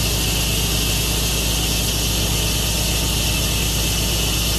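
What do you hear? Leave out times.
Tru Cut sawmill running steadily as it saws through a catalpa log, with a constant engine drone under the cutting noise and no pauses.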